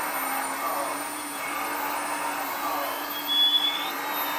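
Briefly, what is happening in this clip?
Hydraulic pump and valves of an RC model excavator running steadily, a constant whine with hiss whose tone shifts as the boom and the rotating scrap grapple are worked.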